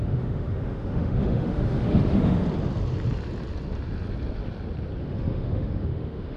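Wind buffeting a Contour GPS action camera's microphone on a moving bicycle, a steady rumbling rush that swells briefly about one and a half seconds in.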